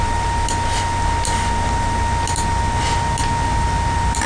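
Computer mouse clicking: about seven short, sharp clicks spread irregularly through the stretch, the loudest about four and a half seconds in. Under them runs a steady low electrical hum with a faint steady tone.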